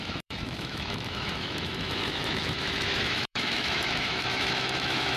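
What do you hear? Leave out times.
Engine of a home-built, propeller-driven amphibious craft running steadily as the craft moves on water, a loud engine drone over rushing noise. For much of the time the drone holds one pitch.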